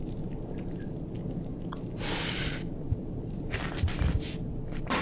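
Toasted crushed peanuts sliding off a plate into thick sauce: a brief rush of falling grains about two seconds in. A wooden spatula then stirs them into the sauce, with a few short scraping strokes against the pot.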